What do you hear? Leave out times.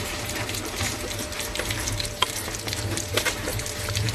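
A group of hedgehogs eating together from one dish of soft food: a dense, steady crackle of many small lapping, smacking and chewing sounds.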